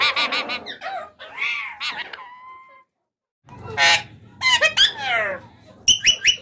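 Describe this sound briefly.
Alexandrine parakeets calling.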